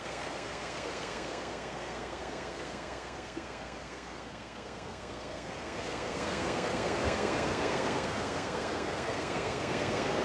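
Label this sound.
ocean waves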